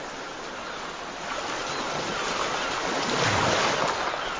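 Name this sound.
waves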